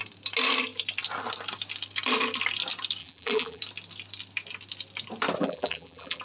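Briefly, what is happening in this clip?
Hot oil crackling and spitting in a frying pan while tempering dal and seeds, with raw peanuts tipped into the oil.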